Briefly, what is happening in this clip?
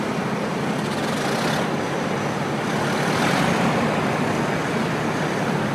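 Hovercraft's engines and lift fans running steadily, keeping it up on its air cushion.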